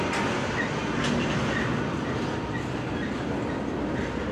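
Double-stack intermodal freight cars rolling past at close range, their wheels running on the rails in a steady, loud rumble. Two sharp clacks come in the first second and a half.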